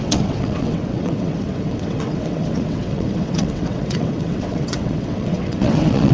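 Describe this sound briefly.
Heavy hail falling with rain: a steady hiss of pelting ice and water.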